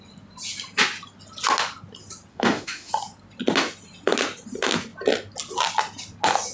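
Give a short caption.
A person chewing something crunchy close to the microphone.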